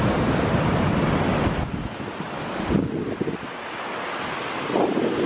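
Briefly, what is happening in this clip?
Rough surf breaking on a beach, with wind buffeting the microphone.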